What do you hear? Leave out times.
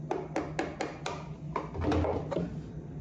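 Kitchen handling knocks while cartons of cream are emptied into a pot.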